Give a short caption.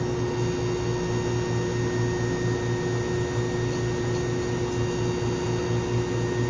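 Chicago Electric chainsaw sharpener's electric grinder motor running steadily with a constant hum.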